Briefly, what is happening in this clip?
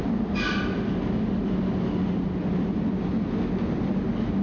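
M4 rapid-transit car 1062 running between stations, heard from on board.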